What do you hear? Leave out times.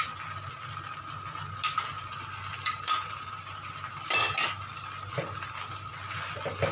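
Wooden spatula stirring rice vermicelli in a wok, with scraping and a few sharp knocks against the pan.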